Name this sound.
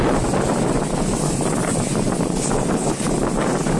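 jet engine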